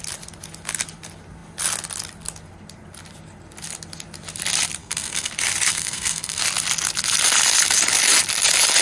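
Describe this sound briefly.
Thin clear plastic bag crinkling as a cat toy is handled and worked out of it.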